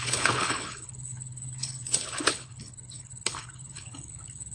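Shallow lake water splashing and sloshing: one longer splash in the first second, then a few sharp clicks and snaps.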